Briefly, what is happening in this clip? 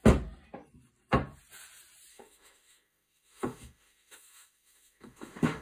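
Knocks and bumps of a shotgun's wooden stock and action being set down and handled on a wooden table.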